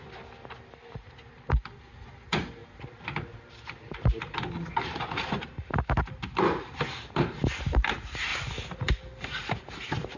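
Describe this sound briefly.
Irregular plastic clicks and knocks as the Tesla Model Y's plastic cowl and trim panel at the frunk is pressed down by hand, its push clips snapping into place.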